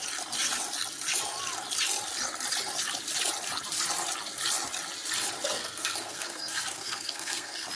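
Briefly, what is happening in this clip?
Milk squirting from a cow's teats into a steel bucket during hand milking, in a steady run of short strokes.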